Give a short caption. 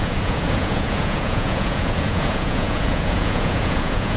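Radovna River whitewater rushing over rapids and small waterfalls, a steady loud rush.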